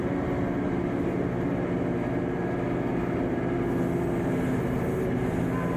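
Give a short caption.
Airbus A330-200 being pushed back by a tug on a towbar at the nose gear: a loud, steady mechanical drone with several held tones and little change in pitch.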